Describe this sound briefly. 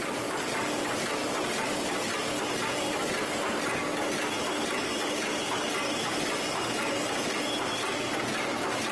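Nonwoven towel folding machine running: a steady, fast mechanical clatter.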